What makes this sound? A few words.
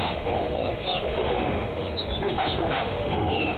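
birds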